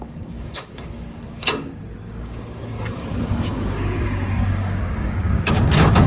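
Two sharp clicks, then a low steady hum building up, and a bunch of keys jangling loudly near the end.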